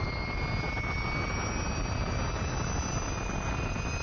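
Ducati V21L electric racing motorcycle at full throttle on a straight, its electric motor whining in a pitch that climbs slowly as it gathers speed, over a heavy rush of wind noise.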